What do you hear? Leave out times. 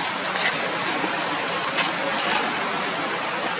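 Steady outdoor background noise, an even hiss with a high-pitched band in it, broken by a few faint ticks.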